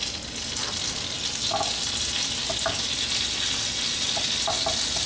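Melted butter and oil sizzling in a frying pan: a steady hiss with an occasional small pop as the fat heats, ready for frying.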